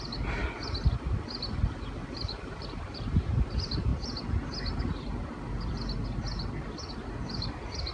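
A small bird chirping over and over in short paired high notes, about one to two pairs a second, over a low uneven rumble.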